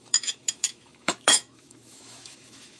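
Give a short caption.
Metal fork and spoon clinking against plates while eating.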